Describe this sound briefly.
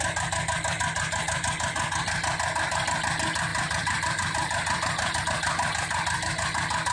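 Hart-Parr 18-36 tractor's two-cylinder engine running steadily with an even exhaust beat while belted to a prony brake dynamometer.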